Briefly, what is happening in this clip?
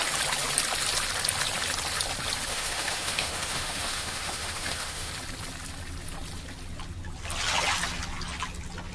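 Running water: a steady rush of flowing water.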